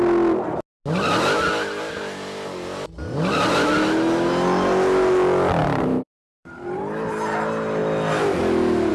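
Dodge Challenger SRT Hellcat Redeye's supercharged 6.2-litre V8 revving hard under throttle, with tyre squeal as the car drifts. It comes in edited pieces that cut off abruptly about a second in, around six seconds in and shortly before the end. One rev climbs steeply in pitch about three seconds in.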